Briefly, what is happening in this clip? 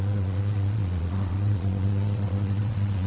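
Steady low buzzing drone of bees working flowering shrubs.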